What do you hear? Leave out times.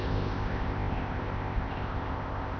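Steady road traffic: cars driving past on a busy street, a continuous engine and tyre rumble.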